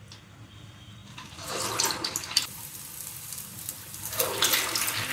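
Urad dal vadas (garelu) slid by hand into hot oil in a kadai, each setting off a burst of sizzling: two bursts about three seconds apart, each lasting about a second.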